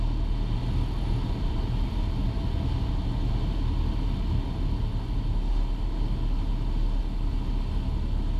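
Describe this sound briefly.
Cessna 152's four-cylinder Lycoming engine and propeller droning steadily, heard inside the cockpit on final approach and landing.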